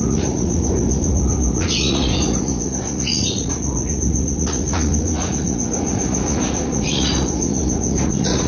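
A faint, steady, evenly pulsing high-pitched insect trill, with a few short chirps over it, the loudest a brief falling one near the end, and a low background hum beneath.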